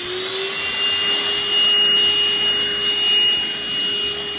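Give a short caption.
Deerma cordless handheld vacuum cleaner switched on.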